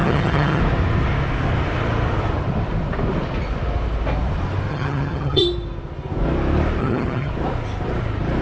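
Motorcycle engine running at low speed, with wind on the microphone; about five and a half seconds in, a short horn toot.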